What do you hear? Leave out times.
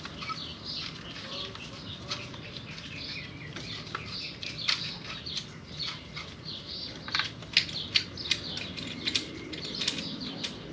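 Scattered clicks and taps of hand tools and metal parts on a BMW S55 engine's top end while its fuel injectors are being removed.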